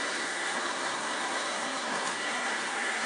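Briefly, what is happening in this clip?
iRobot Roomba 780 robot vacuum running steadily on carpet.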